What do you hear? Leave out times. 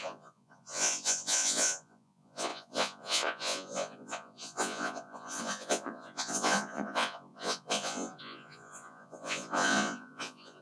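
Fluffy slime being scooped out of a stainless steel bowl and squeezed by hand: irregular sticky squelching and tearing.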